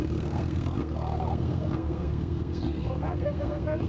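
Motorcycle engines idling steadily side by side at a stop: the inline-four of a Yamaha XJ6 close up, with a Suzuki GSX-R sport bike alongside.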